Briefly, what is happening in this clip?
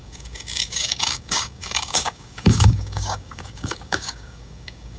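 Scissors snipping a sticker out of a paper sticker sheet in short, separate cuts.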